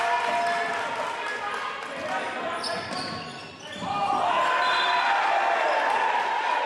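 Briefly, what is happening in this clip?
Basketball bouncing on a hardwood gym floor during play, with many short knocks throughout, under spectators' voices echoing in the gym.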